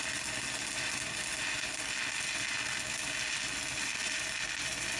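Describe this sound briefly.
Stick (MMA) welding arc crackling and sizzling steadily as a Telwin electrode burns along a bead on steel, fed by a Weldinger EW 140 Mini inverter welder.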